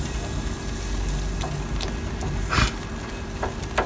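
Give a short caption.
Pork belly skewers sizzling faintly on an electric grill. The sizzle swells and fades in patches, with a few light clicks.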